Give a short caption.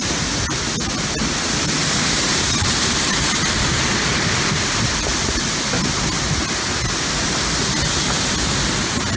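Steady rushing noise of a boat moving through a sea covered in floating pumice stone, swelling and easing slowly.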